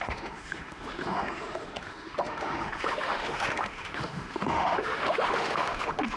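Water splashing and sloshing around a float tube as the angler's swim fins kick through shallow river water, getting louder about two and a half seconds in, with a couple of sharp knocks.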